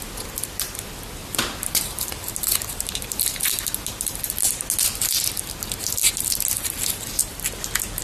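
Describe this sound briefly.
Plastic protective wrap crinkling and tearing as it is pulled off a stainless steel watch bracelet: a run of quick rustles and sharp clicks.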